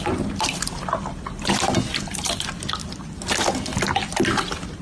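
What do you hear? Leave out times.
Hands squishing and kneading clear slime, giving irregular wet clicks and pops.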